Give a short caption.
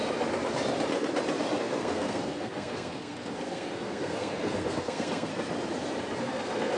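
Double-stack intermodal train's loaded well cars rolling past close by, steel wheels clattering steadily over the rail joints.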